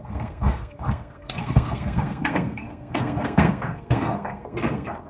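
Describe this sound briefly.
Building demolition by a hydraulic excavator: repeated crashing and clattering of brick and concrete rubble as the bucket breaks and drops masonry, with the machine's engine running underneath.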